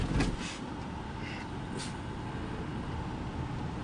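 Wind rushing through an open car window and road noise from the moving car, a steady low rush with a louder gust about half a second in.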